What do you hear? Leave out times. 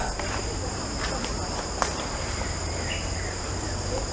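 Insect chorus, a steady high-pitched buzzing at two pitches, with a few single sharp snaps scattered through it.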